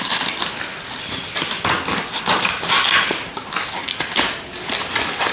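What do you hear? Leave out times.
Hands opening a cardboard snack-cake box and handling the plastic-wrapped cakes inside: cardboard scraping and wrappers crinkling in scattered clicks and rustles.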